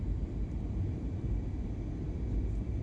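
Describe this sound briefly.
Steady cabin noise of an Airbus A320 jetliner on final approach: the low rumble of its engines and rushing airflow, with a faint steady high whine on top.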